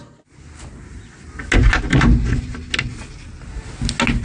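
A plywood door and its small metal slide bolt being worked by hand, clacking and knocking: a cluster of sharp knocks about one and a half seconds in, and another near the end.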